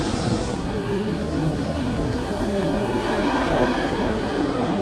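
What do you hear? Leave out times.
Ocean surf breaking and washing on the shore, with wind buffeting the microphone.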